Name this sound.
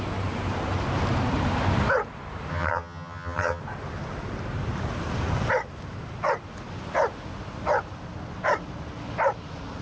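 dog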